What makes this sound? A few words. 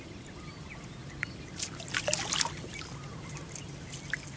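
water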